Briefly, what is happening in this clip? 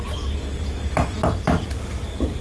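Wooden mallet tapping a chisel into a block of waru wood to carve a barongan mask: sharp irregular knocks, often in quick runs of two to four with short pauses between.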